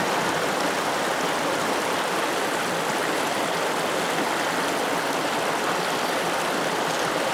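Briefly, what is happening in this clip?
Small mountain stream running over rocks.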